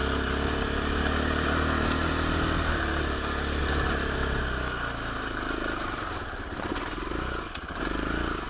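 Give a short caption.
KTM Freeride 350's single-cylinder four-stroke engine running under a constantly changing throttle, the revs dropping and picking up again several times.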